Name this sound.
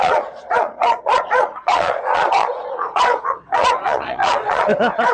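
dog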